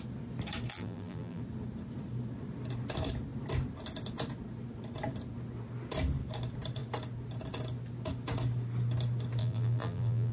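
Hunter Discovery ceiling fan running, its motor giving a steady low hum that grows louder in the last few seconds, with scattered irregular clicks and taps over it.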